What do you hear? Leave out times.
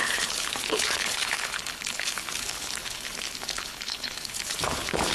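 Pained groans and gasps from people knocked to the ground by a blast, over a fine crackle of falling debris.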